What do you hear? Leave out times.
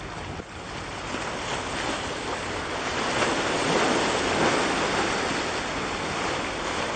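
Sea waves washing and splashing against concrete breakwater tetrapods, with wind buffeting the microphone.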